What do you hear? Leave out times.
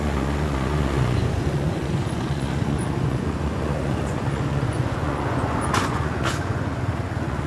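Steady vehicle engine and road noise heard from a moving vehicle in street traffic.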